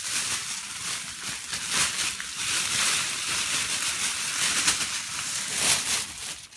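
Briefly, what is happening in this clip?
Mylar emergency blanket crinkling as it is unfolded and spread out by hand: a continuous, irregular crackling rustle with many louder crackles.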